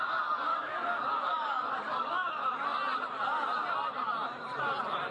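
An audience of many people laughing together, their voices overlapping, easing off near the end.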